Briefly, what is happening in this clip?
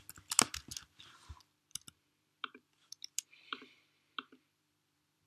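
Typing on a computer keyboard.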